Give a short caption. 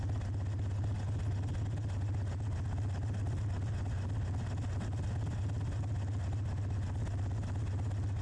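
Harley-Davidson Sportster Seventy-Two's 1200 cc V-twin running steadily at riding speed through loud exhaust pipes, with wind rushing over the microphone.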